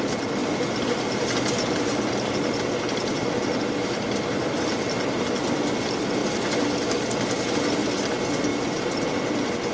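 Silage-harvesting machinery running steadily: a continuous mechanical drone and rattle with a faint, steady high whine over it.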